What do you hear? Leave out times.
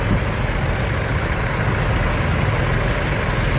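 Several tractor engines idling together, a steady low rumble.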